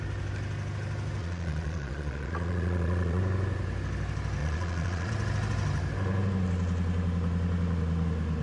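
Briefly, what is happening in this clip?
Koenigsegg Agera RS's twin-turbo V8 idling, its revs swinging down and back up several times.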